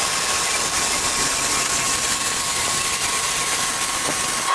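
Electric arc welding on steel tubing: a steady crackling sizzle from the arc that cuts off abruptly just before the end as the weld stops.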